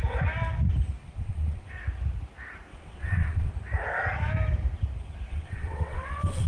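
Cats meowing: about five drawn-out meows, each rising then falling in pitch, over a low rumble.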